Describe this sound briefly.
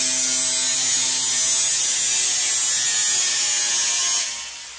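Angle grinder cutting sheet metal.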